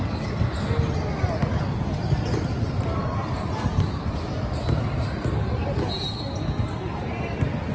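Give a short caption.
A basketball bouncing on an indoor hardwood-style court, with overlapping voices of players and spectators echoing in a large hall. A few short high tones cut through now and then.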